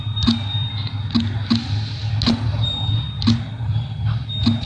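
Key presses on a smartphone's on-screen keyboard as a word is typed: a string of light clicks, one per letter, unevenly spaced, with a quick run of them near the end.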